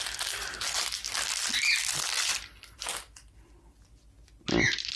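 Thin plastic bag crinkling and tearing as it is pulled open, in dense crackles that stop about two and a half seconds in.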